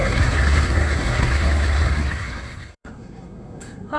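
Water trickling and splashing steadily in a garden birdbath fountain. It fades and cuts off sharply about three-quarters of the way through, leaving a short stretch of quiet room tone.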